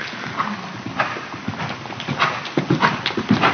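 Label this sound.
horse hooves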